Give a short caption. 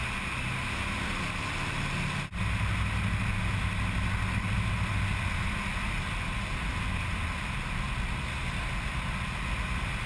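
Aircam amphibian's twin engines running steadily, with wind rushing past a float-mounted camera.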